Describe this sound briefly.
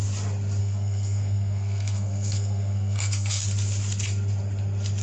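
A loud, steady low hum runs throughout.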